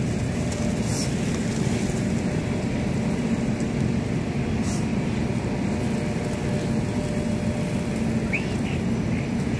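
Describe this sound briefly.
A steady low hum and rumble at an even level, with a few faint, brief bird calls now and then.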